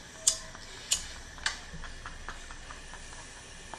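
A man's near-silent laughter: a few faint, short clicks and breaths, three sharper ones in the first two seconds, over quiet room tone.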